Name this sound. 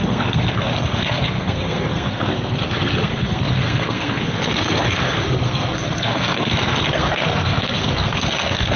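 waves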